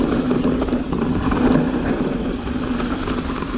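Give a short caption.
Mountain bike riding down a rough dirt trail: steady tyre noise on the ground, with constant small clicks and rattles from the chain and frame over the bumps.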